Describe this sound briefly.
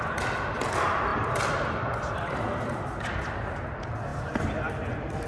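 Pickleball paddles striking the ball and the ball bouncing on the court, a run of sharp, irregularly spaced hits, over a background of people's voices.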